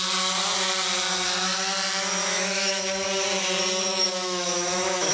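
DJI Phantom 4 quadcopter's motors and propellers humming steadily as it descends to land, with the pitch wavering and dipping near the end.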